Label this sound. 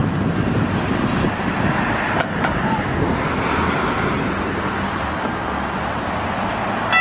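crossing bell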